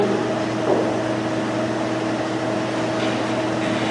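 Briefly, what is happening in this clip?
Steady background hum holding a few level tones, with faint rustles and shuffles as the choir sits down.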